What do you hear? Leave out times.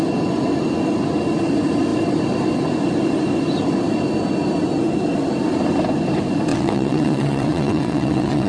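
Cabin noise of a Boeing 777 jet airliner landing, heard from a window seat by the wing: a loud, steady rush of engines and airflow with a few faint steady whining tones.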